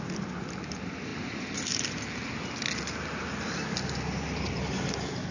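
Keys jangling, with a few short clicks, over a steady low hum.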